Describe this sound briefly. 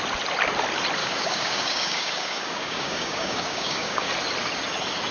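Steady rush of a flowing river around a wading fisherman, with a few small splashes as he hauls a cast net in through the water.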